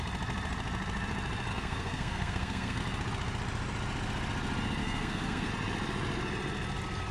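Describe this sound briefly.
Mahindra 235 DI tractor's diesel engine running steadily under load as it pulls a nine-tine cultivator, a fast, even chugging beat from the exhaust.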